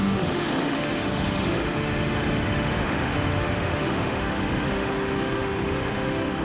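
Steady rushing of air over a pressure-suited skydiver in free fall, picked up by a body-mounted camera's microphone, with faint sustained tones underneath.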